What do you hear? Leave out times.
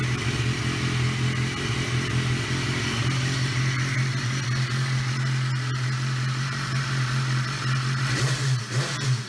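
BMW S1000RR inline-four engine breathing through an SC Project slip-on silencer with its dB-killer baffle removed, idling steadily.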